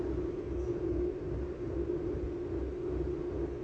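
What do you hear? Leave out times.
Inside a Renfe Cercanías commuter train in motion: a steady running drone with a low, evenly repeating pulse beneath it.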